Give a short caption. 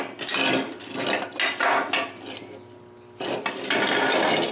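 MIG welder arc crackling and hissing on steel square tubing: a few short tack welds.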